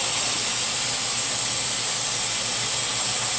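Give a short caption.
Timberking B-20 portable bandsaw mill running steadily, its engine driving the band blade as the saw head moves along a white oak log to cut a board, with a steady high hiss over the engine's hum.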